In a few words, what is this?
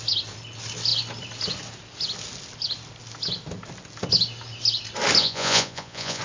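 bird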